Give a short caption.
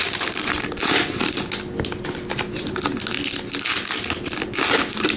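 2022 Topps Heritage baseball card pack wrappers crinkling and tearing open, in irregular crackling bursts that run on as one pack after another is handled.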